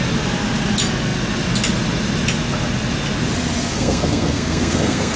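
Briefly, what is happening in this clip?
Steady airbase flightline noise: jet engines and ground support equipment running, the mix changing abruptly several times.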